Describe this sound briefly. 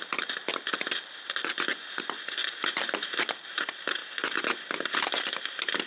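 Small fountain firework burning, dense crackling over a steady hiss as it sprays sparks.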